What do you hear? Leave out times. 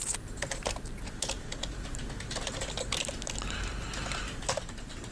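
Computer keyboard typing: keys clicking in irregular runs.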